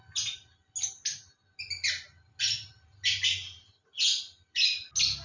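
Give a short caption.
Caged lovebirds chattering: rapid runs of shrill chirps and squawks, almost unbroken, with short pauses.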